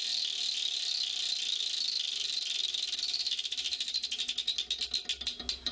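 Antique carnival gambling wheel spinning down, its pointer clicking against the pegs on the rim: a rapid rattle of clicks that slows into separate, wider-spaced clicks and stops near the end as the wheel comes to rest.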